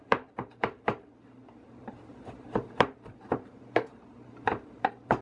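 Long kitchen knife chopping cooked chicken on a wooden cutting board: a string of sharp knocks of the blade against the wood, a few a second, thinning briefly about one and a half seconds in. The chopping stops abruptly near the end.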